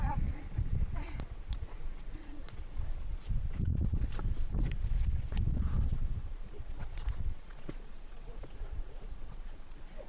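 Low rumble of wind and handling noise on a hand-held action camera's microphone, swelling to its loudest about four seconds in, with a runner's footsteps and scattered clicks on a rocky trail.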